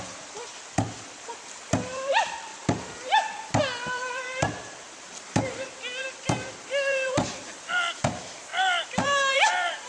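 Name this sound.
drum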